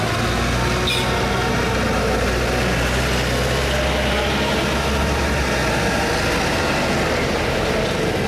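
Heavy vehicle engine running steadily at low speed, a deep hum over general street noise; the hum drops back about five and a half seconds in.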